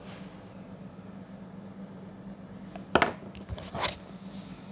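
Handling noise from plastic toys and slime: a loud knock and rustle about three seconds in and another about a second later, over a steady low hum.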